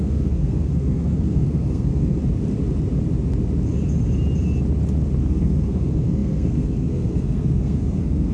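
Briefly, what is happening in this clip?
Steady low drone of an airliner's jet engines and rushing air, heard inside the passenger cabin in cruise.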